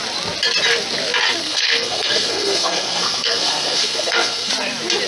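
A metal serving spoon stirring sliced vegetables in a square cast-iron Dutch oven over charcoal, scraping and clinking against the iron several times while the vegetables sizzle.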